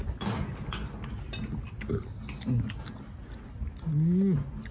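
Spoons clinking and scraping on ceramic plates and bowls during a meal, a few sharp clicks spread through it, with chewing. Near the end comes a short voiced hum that rises and falls, the loudest sound.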